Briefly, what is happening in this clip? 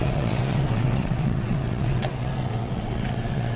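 Hummer 4x4's engine running as the truck drives up a snowy off-road trail, heard from inside the cab.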